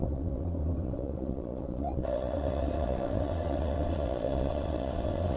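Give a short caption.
Kia Sportage QL's engine and road noise heard from inside the cabin while it is driven hard on track, a steady rumble with engine tones rising and falling.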